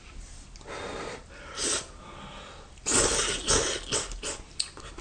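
A person slurping noodles with chopsticks from a bowl of soup: a few short, airy slurps, the longest and loudest about three seconds in.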